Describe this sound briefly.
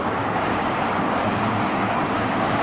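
Steady, unbroken roar of city street traffic.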